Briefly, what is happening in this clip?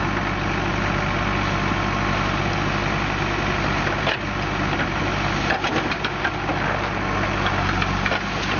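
JCB 3DX backhoe loader's diesel engine running steadily under load as the backhoe arm digs, with occasional sharp cracks of banana stems and debris being crushed and torn out.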